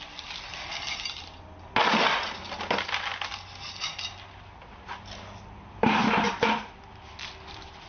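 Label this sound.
soil pouring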